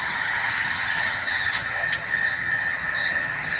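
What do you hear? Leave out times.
Night insects trilling steadily in a high-pitched chorus.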